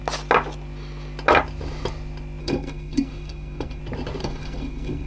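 Scattered light metallic clicks and clinks as the CPU cooler's metal mounting brackets are handled and shifted on the heatsink, the sharpest knock a little under one and a half seconds in.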